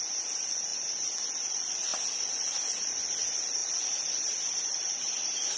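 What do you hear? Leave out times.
Forest insects, crickets or cicadas, in a continuous high-pitched chorus.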